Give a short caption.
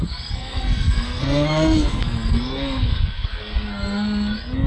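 Electric motor and propeller of an E-flite VisionAire RC aerobatic model plane whining in flight, its pitch rising and falling with the throttle as it manoeuvres.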